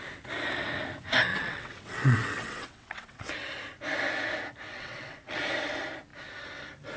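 A person breathing hard close to the microphone, in quick, even breaths. A brief low vocal sound falls in pitch about one and two seconds in.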